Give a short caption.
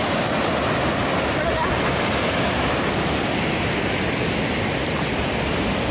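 Small waterfall cascading over rocks into a pool: a steady rush of water.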